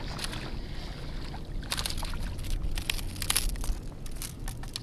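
Wind on the microphone over lapping water, then from about two seconds in an irregular run of splashes and clicks as a small hooked speckled trout thrashes at the surface and is lifted out of the water.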